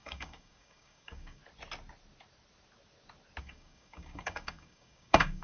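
Computer keyboard typing in short bursts of keystrokes with pauses between them, and one louder key strike near the end.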